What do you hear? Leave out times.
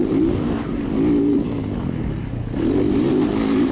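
Yamaha motocross bike's engine revving up and falling back again and again as the throttle opens and closes around a dirt track, heard up close from the rider's chest.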